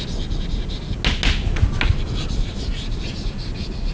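Chalk writing on a chalkboard: faint scratching of the strokes, with a few sharp taps as the chalk strikes the board, two close together a little over a second in.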